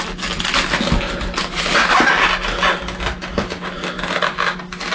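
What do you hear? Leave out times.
A clear plastic pack of soft-plastic swimbaits being opened by hand.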